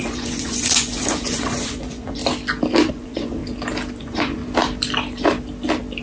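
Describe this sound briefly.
A person chewing a mouthful of green papaya salad and raw leafy greens, close to the microphone.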